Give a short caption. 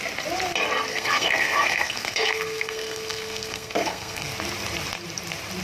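Chopped garlic and green chillies frying in hot oil in a wide metal pan, sizzling steadily, while a spatula stirs and scrapes through them with small clicks.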